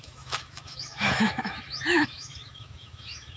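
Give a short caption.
Open-air rural ambience.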